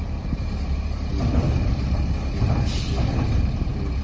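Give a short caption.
Mack LE garbage truck with a McNeilus Atlantic front loader and Curotto Can arm: the engine runs at a steady low idle.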